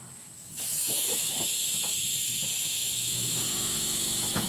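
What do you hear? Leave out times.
Air-powered pop-rivet gun being cycled.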